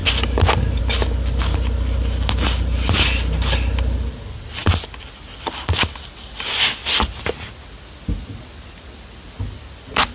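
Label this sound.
car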